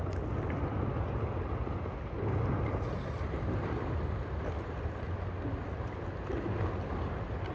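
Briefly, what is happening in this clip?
Large car carrier ship passing close by: a steady low drone from the ship, mixed with the noise of its bow breaking through thin ice on the water.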